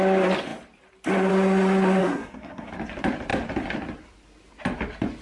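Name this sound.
stick blender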